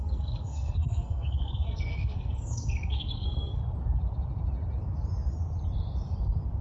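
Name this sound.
sheep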